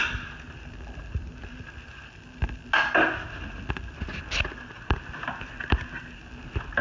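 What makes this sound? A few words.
drill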